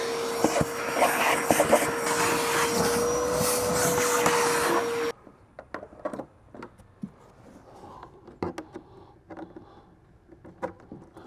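A power tool's electric motor whirring up to speed and running steadily with a high whine, then cutting off abruptly about five and a half seconds in. A few light clicks and knocks follow.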